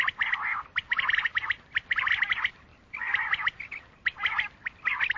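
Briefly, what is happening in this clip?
Common quail calling: short, fast-pulsed notes repeated in quick runs, almost without a break.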